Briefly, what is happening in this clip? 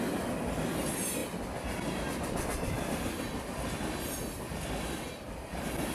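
CSX freight train of tank cars and boxcars rolling past, wheels clacking over the rail joints with repeated spells of high wheel squeal.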